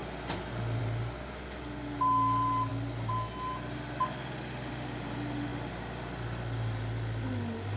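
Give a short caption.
Bobcat S450 skid-steer loader's engine running steadily under work.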